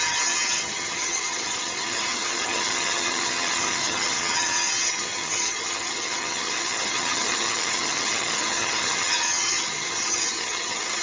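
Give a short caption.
Table saw running and cutting into a cedar block, with three louder swells as the blade bites into the wood.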